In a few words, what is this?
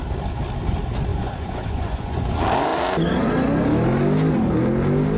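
car engine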